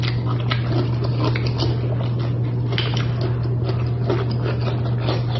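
Close-miked chewing of boiled lobster tail meat, with many small irregular mouth clicks over a steady low hum.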